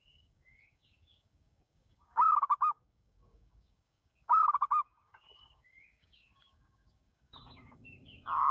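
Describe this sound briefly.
Zebra dove (perkutut) cooing.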